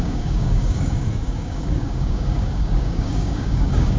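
Steady road and engine noise inside a moving car's cabin: an even, low rumble with no distinct events.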